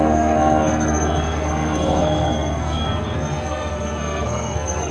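70 mm electric ducted fan of a radio-controlled F-20 jet, a Wemotec fan driven by an ARC inrunner motor, whining in flight at a steady high pitch over a broad rushing noise.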